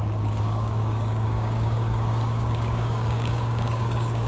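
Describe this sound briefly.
Buran snowmobile's two-stroke engine running steadily under way, a constant low drone with no change in pitch.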